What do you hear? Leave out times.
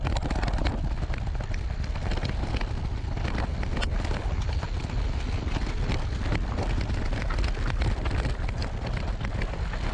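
Mountain bike ridden fast over rough dirt and gravel, heard from a camera mounted on the rider or bike: wind buffeting the microphone under a constant rattle and clatter of the bike and tyres.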